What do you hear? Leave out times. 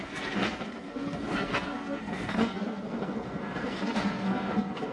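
Steam-hauled train heard from a coach window as it runs along.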